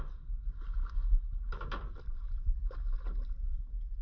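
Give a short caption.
A hooked fish splashing and thrashing at the water's surface as it is played in beside the boat: a string of short, sharp splashes over a steady low rumble.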